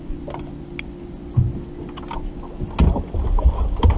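Hollow thumps and sharp clicks of a large dog's paws and claws moving about on a fibreglass bass boat's front deck, over a steady low hum that stops about three seconds in.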